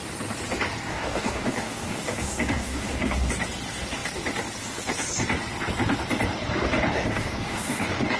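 Passenger train's coaches passing close by at speed: steel wheels clattering over the rail joints in quick, irregular clicks over a steady rushing noise.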